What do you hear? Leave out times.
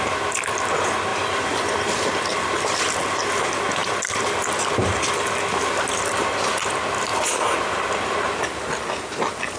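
Close-miked eating sounds of rice and dal eaten by hand.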